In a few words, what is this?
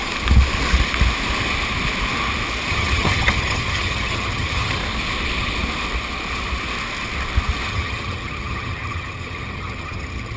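river rapids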